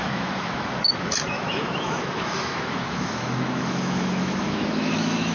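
Diesel passenger train approaching, its engine hum growing steadily louder from about three and a half seconds in. Two sharp clicks about a second in, and faint bird chirps.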